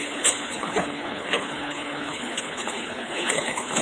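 Driver's door of a 2013 Mitsubishi Lancer SE being opened and someone climbing into the driver's seat: a few light clicks and knocks about half a second apart, then rustling.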